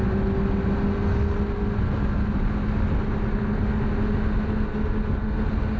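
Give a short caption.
Motorcycle engine pulling hard, its pitch climbing.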